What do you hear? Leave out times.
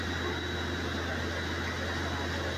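Fire truck's engine running its water pump, a loud steady drone with no change throughout, mixed with the voices of a crowd.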